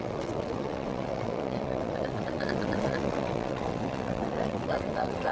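Hard-shell rolling suitcases' wheels rumbling steadily over a rough concrete floor, with a few clacks near the end.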